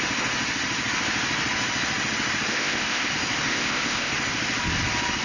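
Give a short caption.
Sawmill band saw running steadily as timber is fed through it, an even, unchanging machine drone with a faint steady whine.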